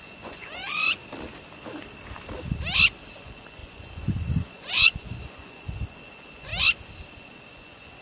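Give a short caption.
Night bush ambience.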